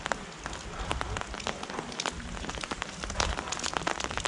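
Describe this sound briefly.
Gentle rain falling on an umbrella held overhead: dense, close taps of drops over a steady hiss of rain.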